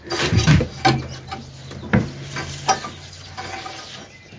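Dry squirrel-nest grass and fibre being pulled and scraped by hand off the lawn mower engine's cylinder fins: irregular rustling and scratching with a few sharp clicks.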